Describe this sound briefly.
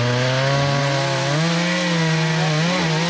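Two-stroke chainsaw running at high revs while cutting wood; its engine note sags again and again as the chain bites into the wood and climbs back as it clears the cut.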